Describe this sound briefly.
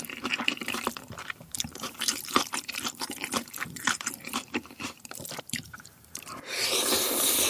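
Close-miked slurping and chewing of jjajangmyeon noodles in black bean sauce.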